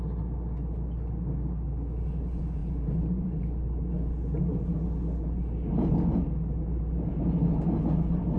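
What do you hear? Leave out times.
Steady low rumble of a Nuriro passenger train running along the line, heard from inside the carriage, with a few faint clicks and rattles.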